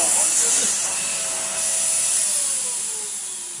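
Numatic Henry HVR160 vacuum cleaner, fitted with a replacement motor, running with a steady hiss and high whine. A little over two seconds in it is switched off, and its pitch falls steadily as the motor winds down.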